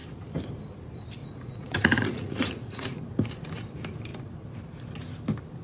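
Light clicks, taps and rustles of hands handling a knotted macramé cord necklace and its small bead pendants, with a short cluster of louder clicks about two seconds in.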